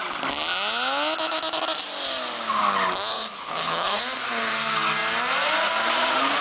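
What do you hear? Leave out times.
Drift car's engine revving hard, its pitch climbing and dropping again and again with the throttle, over the squeal and scrub of the rear tyres sliding sideways through the corners.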